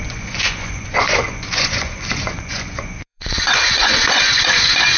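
Spice paste being worked in a stone mortar with a pestle: quiet, scattered scraping and knocks. After a brief dropout past the middle, the paste goes into hot oil in a wok and sizzles loudly, the sizzle slowly easing.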